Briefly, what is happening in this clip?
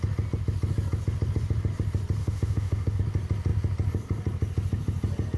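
Motorcycle engine idling through a dual-tip stainless aftermarket exhaust (a Razer copy) with an even, steady pulse.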